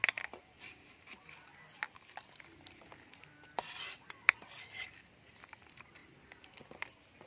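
A steel cleaver tapping and knocking irregularly on a round wooden chopping board as vegetables are cut. There is a brief scraping sound about three and a half seconds in.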